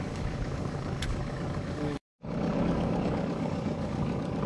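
Boat's outboard motor running steadily. The sound cuts out completely for a moment about two seconds in, then the drone resumes.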